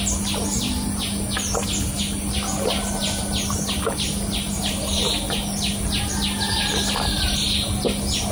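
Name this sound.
birds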